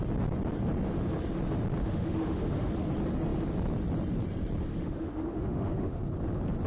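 Wind rumbling over the microphone of a camera riding on a moving road bike, loud and steady, with a faint steady hum underneath.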